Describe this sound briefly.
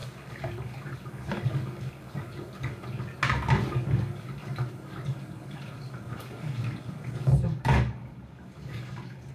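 Kitchen tap running into a steel sink while a frying pan is washed, with a few sharp clunks of the pan against the sink.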